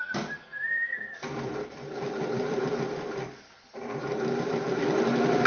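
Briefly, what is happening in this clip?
Freshly serviced Adler 1217 industrial sewing machine stitching through leather in two short runs with a brief stop between them.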